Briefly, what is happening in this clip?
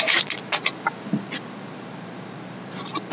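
Foil wrapper of an Upper Deck Artifacts hockey card pack being torn open and crinkled in the hands.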